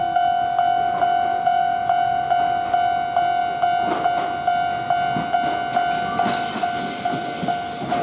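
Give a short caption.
Japanese level-crossing warning bell ringing in a steady, even rhythm.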